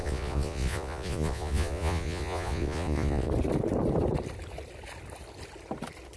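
Wind buffeting the microphone, rumbling hardest about three to four seconds in, then dropping to a lighter rush with a few small clicks.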